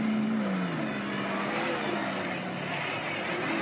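Off-road 4x4 vehicle's engine running under load, its pitch rising at the start and dropping about a second in, then holding steady.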